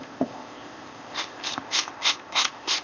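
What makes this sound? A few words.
fish scaler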